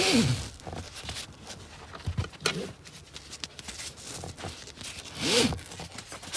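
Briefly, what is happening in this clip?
Nylon webbing of a Maxi-Cosi Vita Smart car seat's top tether strap being pulled through its adjuster to tighten it.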